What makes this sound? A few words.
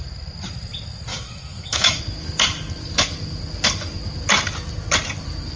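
chopping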